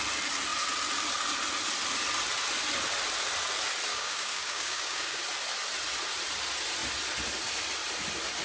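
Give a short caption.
Prewar Lionel O gauge toy trains running on a layout.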